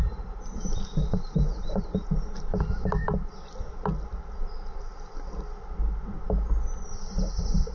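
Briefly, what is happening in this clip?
Stand-up paddleboard being paddled: water splashing and dripping from the paddle, with many irregular sharp clicks, over a steady low rumble of water moving against the board.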